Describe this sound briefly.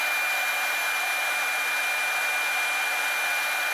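Teknomotor air-cooled CNC router spindle running at its maximum 18,000 RPM.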